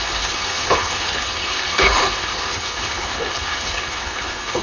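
Vegetables and ketchup sizzling in a frying pan as mushroom broth is ladled in, with a metal ladle knocking against the pan about a second in and again, louder, at two seconds.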